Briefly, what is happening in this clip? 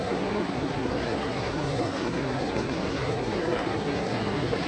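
Long train of empty sugarcane wagons on a narrow-gauge sugar-mill railway rolling past close by, a steady, loud run of wheels on the track.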